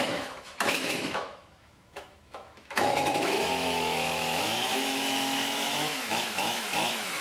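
A new Stihl MS 271 two-stroke chainsaw being pull-started. It catches suddenly about two and a half seconds in, then runs with the revs rising and falling.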